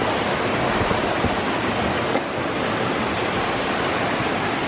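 A river rushing steadily, with a sharp tap about two seconds in and another near the end.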